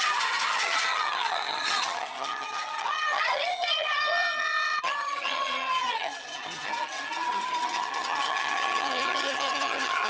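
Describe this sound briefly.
Crowd of spectators shouting and cheering, many voices overlapping continuously.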